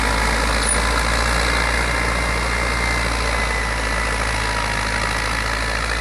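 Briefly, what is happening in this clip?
IMT 587 tractor's diesel engine running steadily under load while it pulls a two-furrow plough, slowly fading as the tractor moves away.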